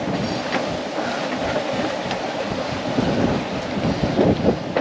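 Steady rush of wind and sea water around a sailboat under way, with a few light clicks of line being hauled in by hand.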